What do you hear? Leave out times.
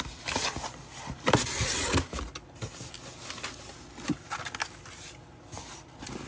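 Cardboard shipping box being opened and unpacked by hand: packing tape picked at and slit, flaps and packaging handled, with scraping, rustling and scattered sharp clicks and knocks.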